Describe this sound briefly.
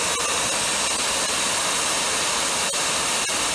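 Wood-fired rocket-stove steam boiler running, with a steady, loud hiss of escaping steam.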